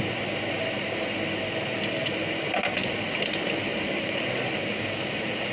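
Small clicks and taps of a bare phone circuit board and multimeter test probes being handled on a workbench, a quick cluster of them about two and a half seconds in, over a steady background hum.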